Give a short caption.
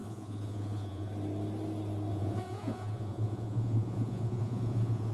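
Heavy cargo truck's diesel engine labouring steadily as it climbs a steep, rain-soaked hairpin, with rain and wet road noise beneath it.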